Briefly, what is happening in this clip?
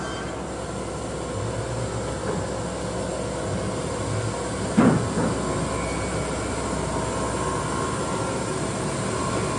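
Baker band sawmill running steadily, its band blade cutting a board off a squared log.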